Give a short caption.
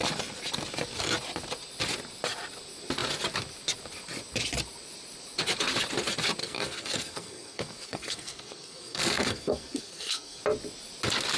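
Aluminium foil being handled, in repeated bursts of crackling and crinkling with sharp clicks.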